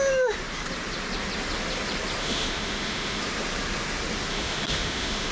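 A toddler's short, rising, squealing whine at the start, lasting under a second. A single sharp click about four and a half seconds in.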